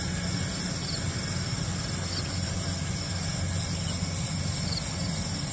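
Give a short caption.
Insects calling in a steady high-pitched chorus.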